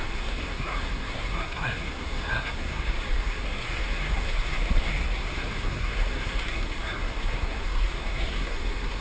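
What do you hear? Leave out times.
Geese honking faintly on and off, with a steady low wind rumble on the microphone.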